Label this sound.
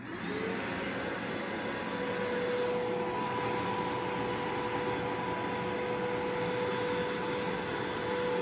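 vacuum cleaner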